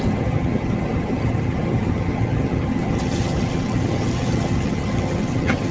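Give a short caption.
Combine harvester running, heard from inside the cab: a steady low engine and machinery drone with a faint high whine.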